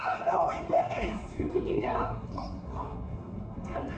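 A young Siberian husky vocalizing in short rising and falling cries, most of them in the first second or so, fading toward the end.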